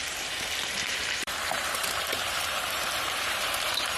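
Ground masala sizzling in hot oil in a pressure cooker, a steady frying hiss, as raw chicken pieces are dropped in by hand. A few short sharp ticks, the loudest near the end.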